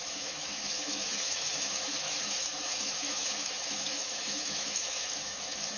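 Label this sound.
frying onions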